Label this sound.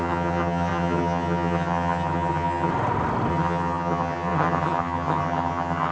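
vehicle engine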